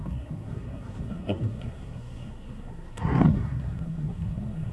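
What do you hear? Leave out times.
Steady low hum of an idling boat motor.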